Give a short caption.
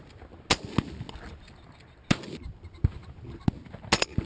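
Shotgun fire from a line of several shooters: many sharp shots in quick, irregular succession, some close and loud, others fainter and farther off.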